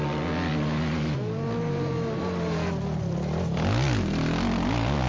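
Motocross bike engine revving under racing throttle, its pitch rising and falling, with a sharp rev up and back down about three and a half seconds in, then quick short blips.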